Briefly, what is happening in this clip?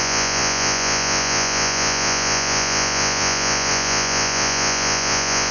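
Steady hiss like static or white noise.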